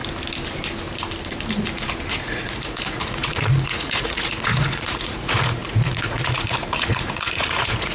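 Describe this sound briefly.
Pokémon card booster packs being opened and the cards handled by hand: foil wrappers crinkling and a quick, irregular run of soft clicks and rustles as cards are shuffled and tapped. A faint steady hum runs underneath.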